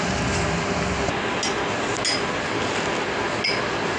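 Light clinks of glass bowls and tableware on a plate: three or four short clicks, the sharpest about three and a half seconds in, over a steady faint hiss.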